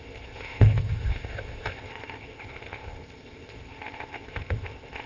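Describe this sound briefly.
Longboard wheels rolling over rough, cracked asphalt: a steady rolling rumble and hiss.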